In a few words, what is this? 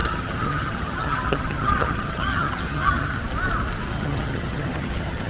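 bird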